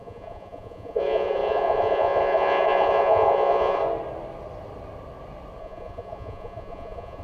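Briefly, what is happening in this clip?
Freight locomotive's multi-tone horn sounding for a grade crossing.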